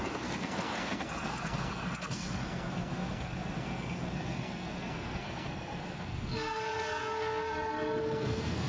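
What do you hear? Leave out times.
Indonesian passenger trains passing at speed, the wheels running on the rails in a steady, loud rumble.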